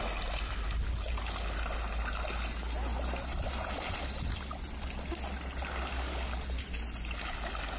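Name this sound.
hoe in water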